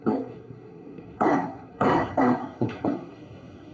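Pot, spatula and glass mixing bowl knocking together as lemon cream is scraped out of the pot into the bowl: about six sharp knocks, some ringing briefly.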